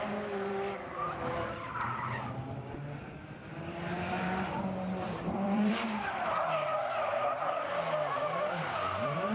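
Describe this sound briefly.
Drift cars' engines revving hard, their pitch swinging up and down as the throttle is worked, with tyres skidding and squealing as they slide through the corners.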